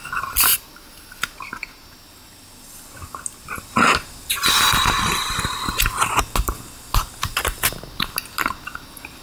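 Handling noise from a camera being moved and repositioned: scattered clicks, knocks and scrapes on the microphone, with a longer rustling scrape about four seconds in.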